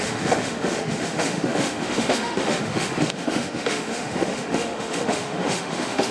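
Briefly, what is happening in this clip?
Amtrak passenger coaches passing at speed close by: a steady rush of wheels on rail with rapid clickety-clack over the rail joints.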